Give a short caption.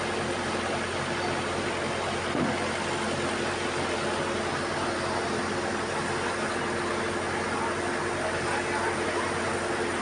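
A John Deere tractor's diesel engine idling steadily under the hubbub of a crowd.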